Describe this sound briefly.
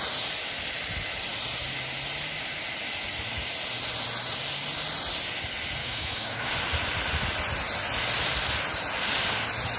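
Water spraying from a nozzle as a fine mist over young pomelo plants: a steady, high hiss.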